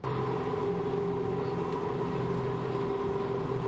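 Streetcar running, heard from inside the car: a steady whine in several tones from its drive over a rumbling running noise. It starts abruptly about a quarter-second in.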